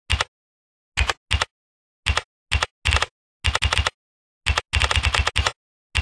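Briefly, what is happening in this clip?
Typing on a computer keyboard.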